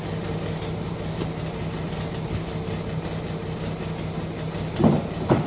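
Volkswagen Golf Mk5 R32's 3.2-litre VR6 engine idling steadily, heard at its twin exhaust tips. Two brief knocks come about five and five and a half seconds in.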